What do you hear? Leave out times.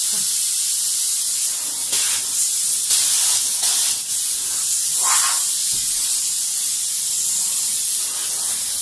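Spray polyurethane foam gun spraying insulation into a wall cavity: a steady high hiss of the foam jet.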